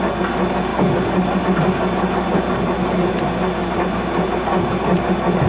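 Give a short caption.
A motor yacht's inboard engine running steadily under way: a continuous rough drone with a steady low hum.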